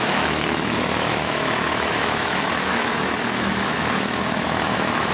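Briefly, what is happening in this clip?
A pack of Senior Honda quarter midget race cars lapping the oval at racing speed. Their small single-cylinder four-stroke Honda engines blend into one steady, loud drone.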